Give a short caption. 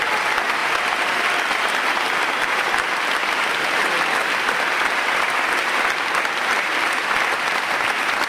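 Large audience applauding steadily, a dense, even wash of many hands clapping.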